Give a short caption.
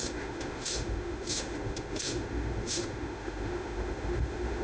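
Marvel MH-61 hand crimping tool clicking as its handles are worked.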